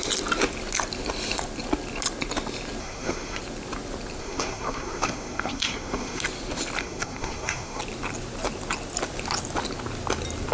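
Close-miked chewing of a mouthful of jjapaguri noodles with steak and kimchi, full of short wet mouth clicks and smacks.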